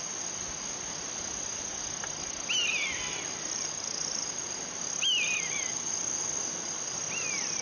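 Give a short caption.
Countryside soundscape.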